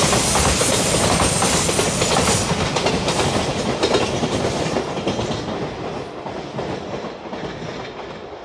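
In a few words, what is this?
freight train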